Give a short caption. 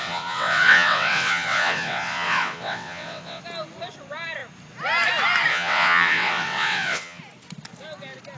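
High-pitched voices yelling and whooping, cheering on a barrel-racing horse and rider.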